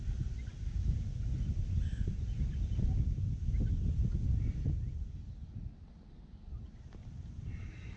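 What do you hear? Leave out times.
A steel pipe being twisted and worked into a drilled hole in a wooden post.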